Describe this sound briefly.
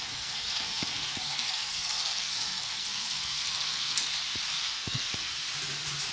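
Model trains running on a layout: a steady hissing rush of wheels on the track, with a low motor hum that comes and goes and a few sharp clicks.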